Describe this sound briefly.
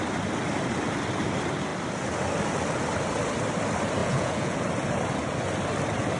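Shallow mountain stream rushing over rocks in white-water rapids: a steady, full rushing and splashing of water close by.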